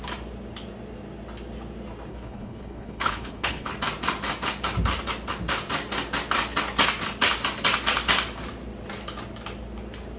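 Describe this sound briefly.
A metal cooking utensil clicking and scraping against cookware.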